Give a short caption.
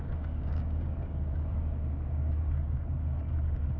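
Steady low rumble of wind on the microphone and wheels rolling over a paved path while riding, with a faint steady whine and scattered light clicks and rattles.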